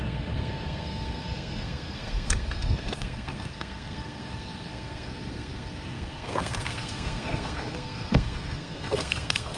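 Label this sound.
trolling motor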